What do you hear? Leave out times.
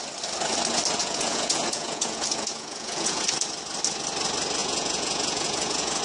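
Tractor engine running steadily as it drives a hydraulic log-loader crane.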